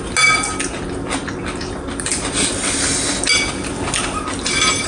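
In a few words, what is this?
dishes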